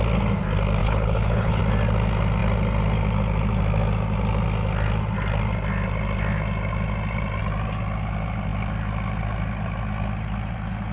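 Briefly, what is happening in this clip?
Diesel farm tractor engine running steadily under load while pulling a mounted reversible mouldboard plough through the soil.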